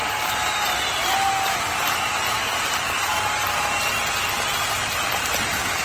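Steady low-level background noise with a few faint held tones.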